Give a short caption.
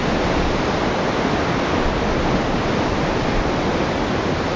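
Steady wash of open sea and wind, with no engine or horn tone.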